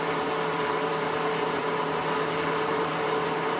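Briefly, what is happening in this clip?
CNC lathe spindle and headstock drive running with no cut, commanded at 1000 rpm.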